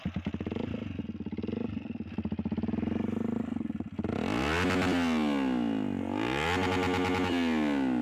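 Yamaha R15 V3's single-cylinder engine through an aftermarket SC Project exhaust, running with a fast even beat. About four seconds in it gets much louder and is revved several times, the pitch rising and falling with each blip of the throttle.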